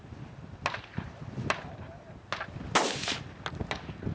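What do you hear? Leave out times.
Gunshots fired one at a time at distant targets, about six in all at uneven spacing.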